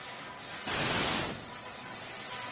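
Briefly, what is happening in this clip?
Laser tube cutting machine cutting holes in a long hollow metal tube: a steady hiss.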